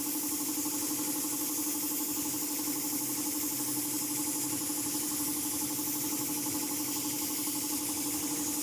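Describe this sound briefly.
Air compressor running steadily while a gravity-feed spray gun hisses as it sprays paint.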